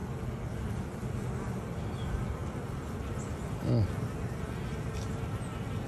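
Honeybees buzzing steadily at a hive entrance, a faint continuous hum of many bees on the landing board.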